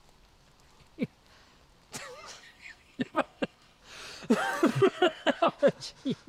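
A man laughing: a few short chuckles, then, about four seconds in, hearty laughter in quick repeated bursts, about five a second.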